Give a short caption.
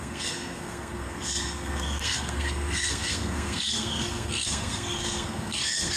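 Monk (Quaker) parakeets squawking.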